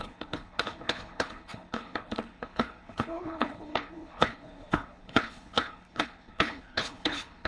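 A broad-bladed kitchen knife chopping garlic cloves on a plastic cutting board: steady sharp knocks about three a second as the garlic is minced.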